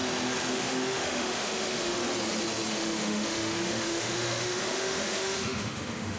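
Ford 8000 Limited Pro Stock pulling tractor's engine running at full throttle under heavy load as it drags the weight sled. The note holds steady, then drops off about five and a half seconds in as the tractor stops at the end of the pull.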